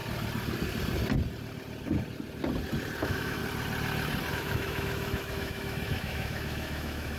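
Ford Ranger 3.2 TDCi's five-cylinder diesel engine idling steadily, with one sharp click just under one and a half seconds in and a few lighter knocks after it.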